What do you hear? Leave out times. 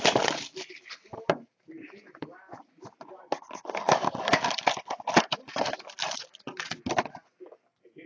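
Plastic shrink wrap and a foil card pack being torn and crinkled as a sealed Topps Supreme football card box is opened, in several separate bursts of ripping and rustling with quieter handling between.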